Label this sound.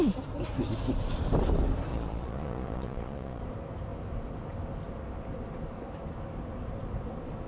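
rumble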